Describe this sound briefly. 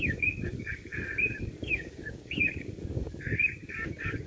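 Ducks calling: runs of quick, repeated quacking calls, broken by short gaps.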